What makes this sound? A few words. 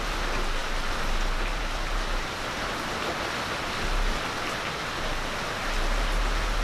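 sizzling food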